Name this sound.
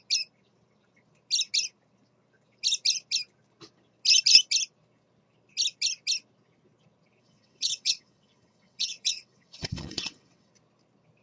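parakeet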